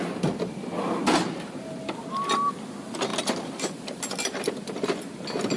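Metal tools being handled: irregular clinks and knocks, the loudest a knock about a second in, with a brief high tone a little past halfway.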